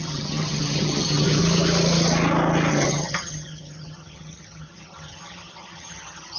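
A motor vehicle passing by, its engine hum swelling to a peak about two seconds in, then fading away within a second or so.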